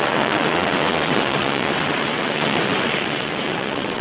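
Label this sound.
ocean waves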